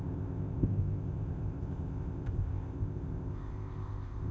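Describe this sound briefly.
Toyota Camry cruising at highway speed, heard from inside the cabin: a steady low rumble of engine and tyre noise.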